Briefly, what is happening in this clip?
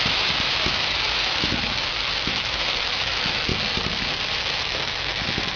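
Ground fireworks fountains and crackle effects burning.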